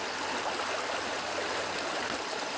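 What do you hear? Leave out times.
Forest stream in spate after heavy downpours, rushing and churning over a low step in white water: a steady rush with occasional sharper splashes.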